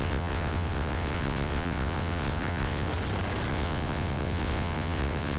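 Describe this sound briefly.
Train running steadily over a steel truss railway bridge, heard from beside the carriage: a loud, unbroken rumble of wheels and running gear with heavy wind on the microphone.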